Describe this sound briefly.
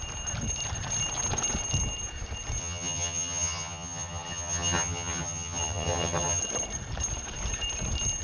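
Mountain bike riding over a dirt trail: a steady low rumble with a stream of quick knocks and rattles as the bike goes over bumps, and a thin high-pitched whine held throughout.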